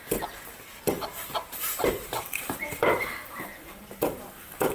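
Knife and cleaver chopping simmered dried buffalo hide on wooden chopping boards: six sharp knocks, roughly one a second. The hide has been simmered to soften it so it cuts more easily.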